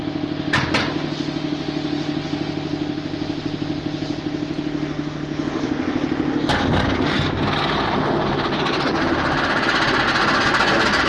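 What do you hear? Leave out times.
A steady hum.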